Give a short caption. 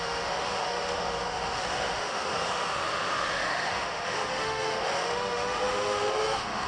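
Minimoto engine buzzing at high revs under load.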